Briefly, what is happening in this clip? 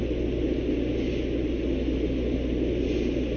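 Steady low rumbling background noise.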